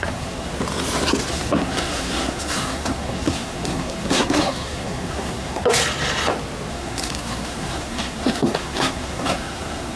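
Handling noise from a cardboard sunglasses box being opened and its case taken out: scattered soft clicks, taps and brief rustles, with a louder rustle about six seconds in.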